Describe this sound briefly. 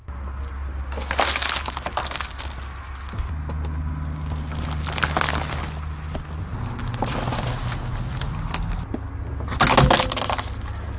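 A car tyre rolling slowly over toys and crushing them.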